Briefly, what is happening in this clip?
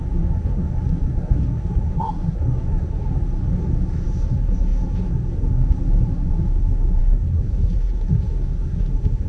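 Steady low road and engine rumble heard inside the cabin of a 2019 Ford S-MAX AWD with PowerShift gearbox, on the move.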